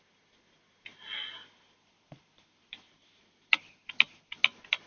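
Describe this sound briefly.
Stylus clicking and tapping on a tablet's glass screen during handwriting.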